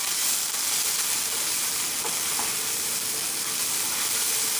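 Tomato paste and ground spices frying in olive oil in a frying pan, sizzling steadily while a spatula stirs it, with a couple of faint scrapes of the spatula against the pan about two seconds in.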